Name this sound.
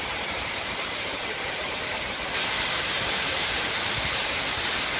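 fountain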